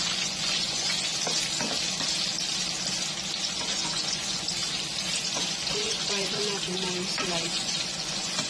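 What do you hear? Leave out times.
Bell pepper strips sizzling steadily as they fry in hot oil in a non-stick pan. A plastic spatula taps and scrapes against the pan now and then as they are stirred.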